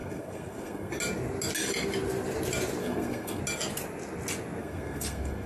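Spoon clinking and scraping on ceramic plates during a meal: a handful of short, scattered clinks, the loudest about two seconds in.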